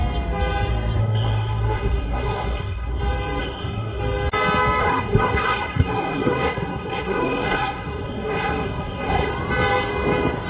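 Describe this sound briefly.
Many car horns in a slow convoy honking continuously, their tones overlapping.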